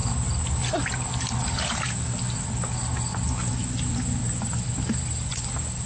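Hands working a woven bamboo basket in wet mud: scattered small clicks, taps and knocks. Under them runs a steady low hum and a thin, constant high whine.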